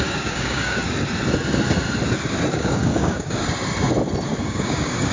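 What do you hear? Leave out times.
A road vehicle on the move: steady running and road noise mixed with wind buffeting the microphone.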